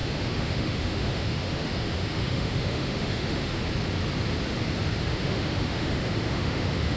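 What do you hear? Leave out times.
Manavgat Waterfall, a wide, low cascade on the river: water rushing steadily over the falls, a deep, even rush that does not change.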